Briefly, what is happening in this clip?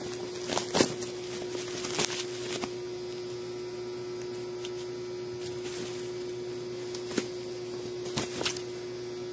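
A steady hum, with scattered knocks and rustles from cloth and a parcel being handled close to the phone's microphone.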